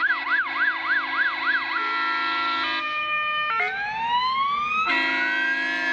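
Scania P360 GBARt fire engine on an emergency run: its siren goes in a fast yelp, about three cycles a second, then changes about three and a half seconds in to a slow rising wail. Steady, loud horn tones sound beneath the siren, swelling about four and a half seconds in.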